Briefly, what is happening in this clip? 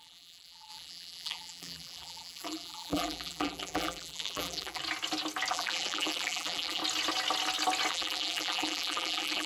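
Whole spices (cinnamon, star anise, cardamom, cloves, bay leaves) frying in hot ghee and coconut oil in a large aluminium pot.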